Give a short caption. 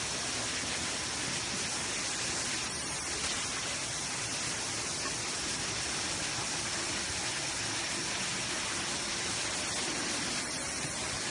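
Loud, steady hiss like static, even across all pitches, with no machine rhythm or clatter standing out.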